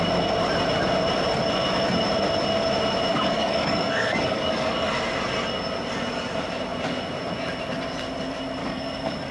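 Colas Rail Freight diesel locomotive passing close by and drawing away, its engine rumble slowly fading, with a steady high-pitched wheel squeal and a few clicks over the rail joints.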